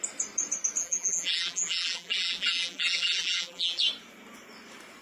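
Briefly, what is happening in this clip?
Black-browed reed warbler (kerak basi alis hitam) singing.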